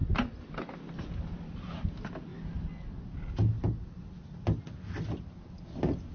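Scattered knocks and taps, about eight over a few seconds, from handling a clear plastic drain tube and garden hose at a plastic bucket during a heater-core flush, over a steady low hum.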